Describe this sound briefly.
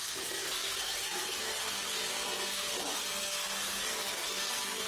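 Water running steadily.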